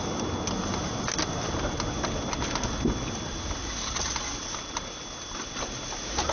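Steady hiss of a moving car's cabin picked up by a dashcam microphone, with a faint high steady whine and scattered small clicks and taps, one sharper tap about a second in.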